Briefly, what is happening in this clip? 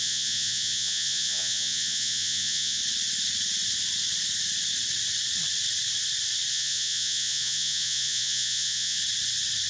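Insect chorus in forest: a steady, unbroken high-pitched drone.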